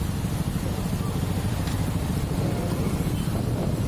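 Motorcycle engines running together in a slow-moving convoy: a steady low rumble.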